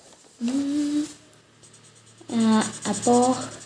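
A person's voice making short wordless hums: one held note about half a second in, then two shorter hummed phrases later on.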